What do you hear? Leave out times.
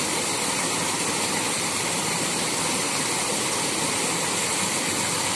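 A steady, even hiss.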